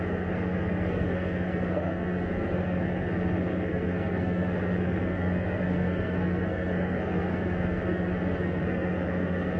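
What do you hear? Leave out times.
Diesel engine of a semi truck hauling a cattle trailer, running steadily at low revs as the truck creeps forward: an even, unchanging low drone.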